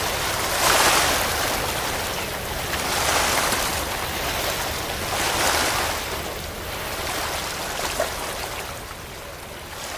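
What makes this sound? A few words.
waves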